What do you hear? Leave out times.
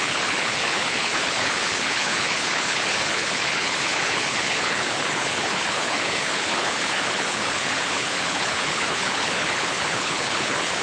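A long string of firecrackers going off in a rapid, unbroken crackle, the bangs so close together that they run into one dense, loud rush of noise at an even level.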